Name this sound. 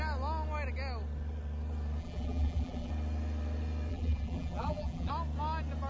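tractor engine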